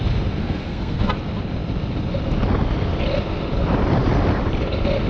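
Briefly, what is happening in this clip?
Wind buffeting the camera microphone on a moving motorcycle at about 50 km/h, with the engine running underneath and getting slightly louder as the bike gains a little speed.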